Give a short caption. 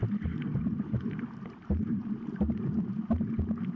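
Muffled sloshing and gurgling of water heard from a camera held underwater, with many small irregular knocks and a dense low rumble.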